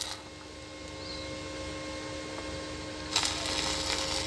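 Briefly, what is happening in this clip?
Stick arc welding on a steel tractor plough frame.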